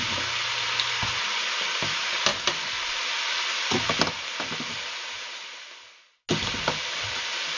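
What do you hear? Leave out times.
Crab and vegetables sizzling in a stainless steel wok, stirred with a spatula that knocks and scrapes against the pan.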